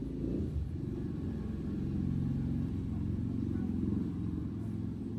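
A steady low mechanical rumble, swelling slightly a couple of seconds in.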